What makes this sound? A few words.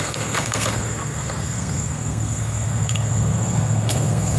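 plastic bag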